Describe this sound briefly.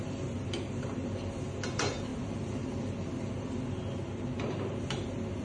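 A metal ladle clinks and scrapes against a steel pan as a curry is stirred.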